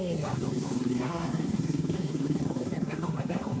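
A small engine running steadily under a woman's speech, loudest in the middle.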